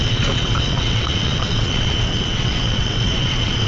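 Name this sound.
cricket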